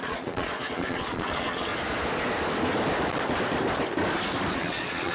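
A string of firecrackers going off: a dense, continuous crackle of rapid small bangs that starts suddenly and holds steady.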